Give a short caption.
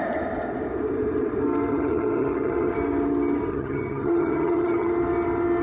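Multi-tone train horn from a garden-scale model locomotive's sound system, blowing the grade-crossing signal.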